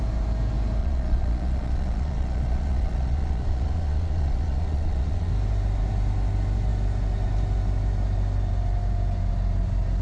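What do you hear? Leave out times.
Vehicle being driven, heard from inside the cabin: a steady low rumble of engine and road noise, with an engine tone that slowly rises and falls as the speed changes.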